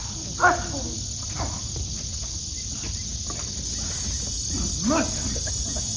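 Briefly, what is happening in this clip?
Crickets chirring in a steady, high-pitched chorus.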